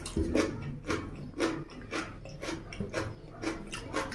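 Close-up chewing of rice and mutton curry: wet, smacking mouth sounds, about two a second.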